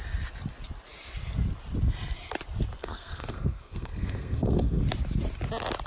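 Wind buffeting the phone's microphone as a low, uneven rumble, with footsteps and a few sharp knocks from the phone being carried and handled while walking.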